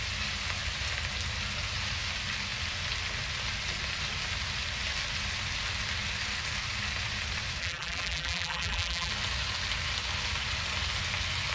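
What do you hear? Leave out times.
Squash, onion and freshly added string beans sizzling steadily in a frying pan.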